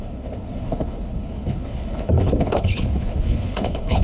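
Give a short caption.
Wind rumbling on the microphone over a small open boat, with handling knocks from rod and gear against the hull.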